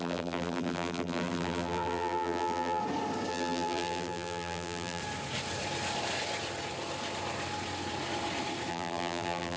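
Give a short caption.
Union Pacific freight train of covered hopper cars passing at speed, the cars rumbling and the wheels clattering over the rails.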